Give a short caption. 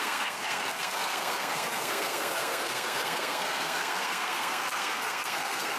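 Heavy rain pouring onto a flooded street and pavement: a dense, steady hiss of falling and splashing water.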